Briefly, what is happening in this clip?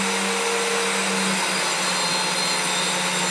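An electric power tool running continuously: a steady hum under a high whine, its pitch shifting slightly now and then.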